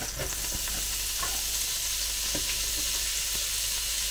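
Chopped dry-cure bacon sizzling as it goes into hot oil in the pot of a Ninja Speedi. The sizzle builds over the first second and then holds steady, with a few light clicks.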